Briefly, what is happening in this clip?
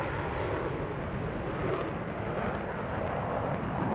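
Jet engines of an EA-18G Growler and F-35C Lightning II passing in formation.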